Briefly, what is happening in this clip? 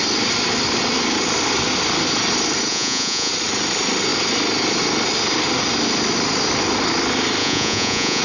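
Eurocopter EC135 helicopter idling on the ground with its main rotor turning: a steady turbine and rotor noise with a constant high-pitched whine, unchanging, before lift-off.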